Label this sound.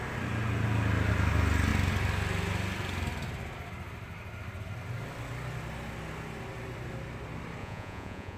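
motor vehicle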